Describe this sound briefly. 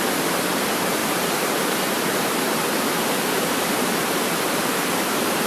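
Steady rush of a fast, shallow river running over rocks in white-water rapids, an even hiss with no breaks.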